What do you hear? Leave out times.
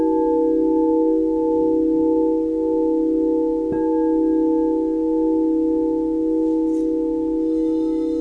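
Quartz crystal singing bowls ringing together in long, overlapping low tones that waver in a slow pulse.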